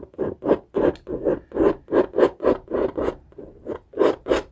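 Palette knife scraping oil paint across a stretched canvas in quick, short strokes, about three a second.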